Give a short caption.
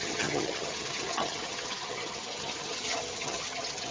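Water running steadily from a tap.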